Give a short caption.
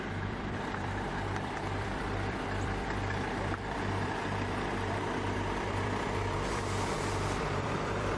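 Diesel semi-truck engines running.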